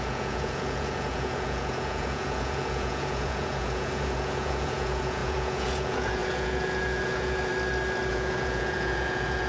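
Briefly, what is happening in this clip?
Heavy diesel engine running steadily with an even low throb.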